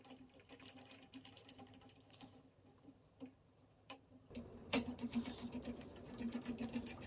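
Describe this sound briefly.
Light clicking and metallic ticking from steel drawer slides being handled and fitted.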